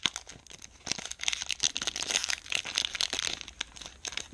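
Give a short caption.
Foil wrapper of a Pokémon TCG booster pack crinkling and being torn open by hand: a dense, uneven run of crackles.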